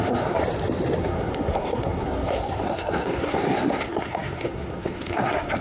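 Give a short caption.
Steady rush of river current with scattered splashes and short clicks as a hooked trout thrashes at the surface close to the bank.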